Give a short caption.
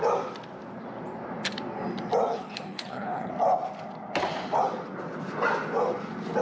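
A dog barking repeatedly, with a few sharp clicks in between.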